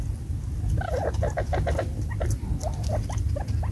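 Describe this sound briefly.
Natal spurfowl feeding, giving soft, short clucking notes scattered through.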